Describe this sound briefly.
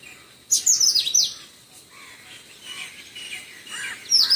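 Wild birds calling: soft chirps scattered throughout.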